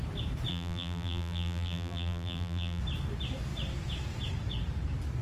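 A bird calling a quick, even series of short, high, slightly falling notes, about three a second, that stops about five seconds in. Under it runs a steady low rumble.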